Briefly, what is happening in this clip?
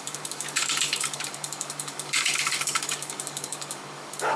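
Computer keyboard typed on in quick bursts of rapid key clicks, over a steady low hum.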